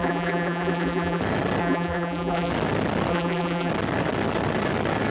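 Helicopter in flight heard from inside the cabin: a loud, steady engine and rotor noise with a thin, steady high whine running through it.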